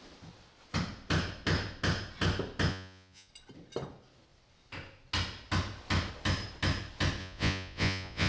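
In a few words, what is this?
hammer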